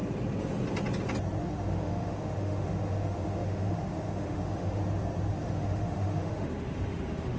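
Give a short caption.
Massey Ferguson 5S.145 tractor's engine running steadily while driving, heard from inside the cab as a low drone with a thin steady whine.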